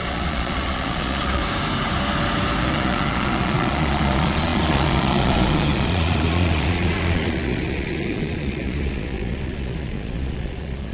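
Case 590 backhoe loader's diesel engine running as the machine drives by close, growing louder to a peak about halfway through, then fading as it moves away.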